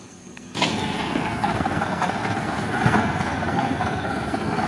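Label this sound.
truck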